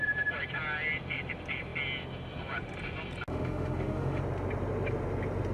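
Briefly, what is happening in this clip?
Road noise inside a moving car's cabin.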